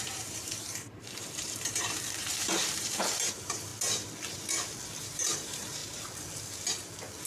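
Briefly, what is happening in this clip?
Sliced onions and whole spices frying in oil in a metal kadhai: a faint steady sizzle, broken by about a dozen short scrapes and knocks of a wooden spatula as they are stirred.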